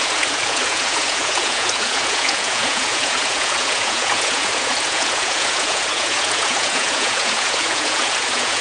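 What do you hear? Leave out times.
Shallow river running over stones and gravel: a steady, even rush and babble of water.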